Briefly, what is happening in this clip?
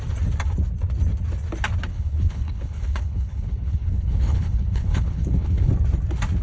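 Steady low rumble of a moving car's engine and road noise heard inside the cabin, with scattered light clicks and rattles.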